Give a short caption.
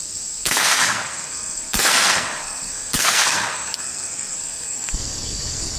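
Suppressed 10.5-inch AR pistol firing some sixteen shots in quick strings of two to five, with pauses between. Insects buzz steadily underneath.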